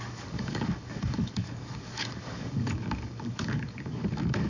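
Scattered light clicks and knocks as a Morf board's wheel truck is worked against its quick-release mounting plate and release tab, trying to get the wheel off.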